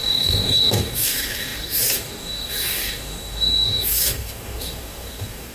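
Small Circuit Cubes electric motor running under app control with a thin, high-pitched whine that starts, stops and restarts several times as it is switched. Plastic clicks and short rattles come from the LEGO gears and lever it drives.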